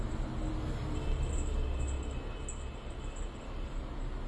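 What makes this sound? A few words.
bells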